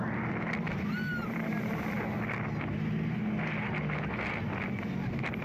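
Jet boat's engine running steadily under way, a low drone with rushing wind noise over it.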